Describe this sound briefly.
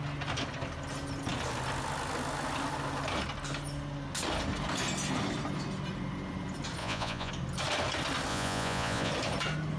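Peterbilt 320 automated side-loader garbage truck running on compressed natural gas, its engine humming steadily at the curb.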